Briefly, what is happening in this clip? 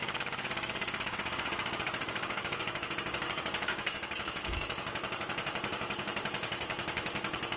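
Air-over-hydraulic pump of a shop press chattering in a fast, even pulse as the ram flattens a red-hot steel plate.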